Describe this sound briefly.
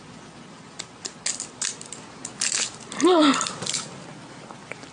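Candy wrapper crinkling in a run of sharp crackles as a cat bites and paws at a wrapped sweet.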